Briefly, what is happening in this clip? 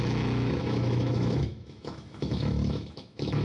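Loud distorted electric guitar played live through an amplifier, in stop-start blasts that cut off abruptly several times.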